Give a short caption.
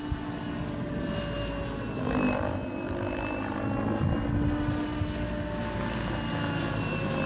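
Diabolo 700 radio-controlled helicopter flying overhead, its motor and rotor whine slowly rising and falling in pitch as it manoeuvres.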